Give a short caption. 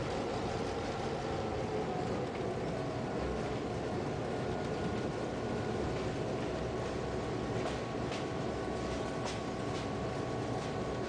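Diesel locomotive running along the track, heard from its cab: a steady engine drone over the rumble and rattle of wheels on rail.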